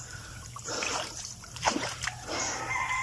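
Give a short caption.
Roosters crowing.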